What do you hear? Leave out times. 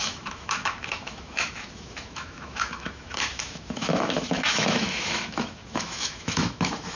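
Hollow plastic Easter eggs being handled and threaded onto a ribbon: irregular light clicks and taps of plastic on plastic and on the tabletop, with some rustling.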